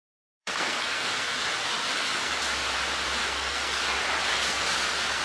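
Loud, steady rushing hiss that starts abruptly just under half a second in, with a low hum joining about two seconds in.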